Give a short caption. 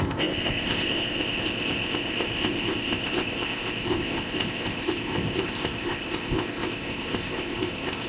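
Wade 8A manual lathe running under power feed on the half nut, its threading tool cutting an internal thread in a steel back plate: a steady geared machine hum.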